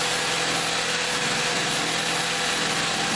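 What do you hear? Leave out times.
Electric jigsaw cutting through a laminated particle-board kitchen worktop, made of resin-impregnated paper over glued wood chips, with a steady running noise.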